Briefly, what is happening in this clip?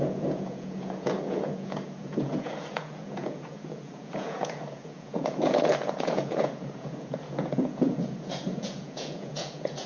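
Rustling, scraping and small clicks of a motorcycle helmet being handled and pulled on.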